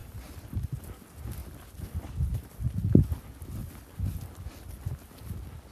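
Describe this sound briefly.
Footsteps on dry, loose, freshly sown topsoil.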